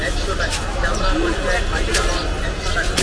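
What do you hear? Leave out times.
People talking around a street food stall over a constant low street rumble.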